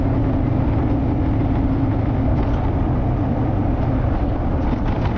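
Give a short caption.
Motorcycle engine running steadily while riding along a road, with road and wind noise over it.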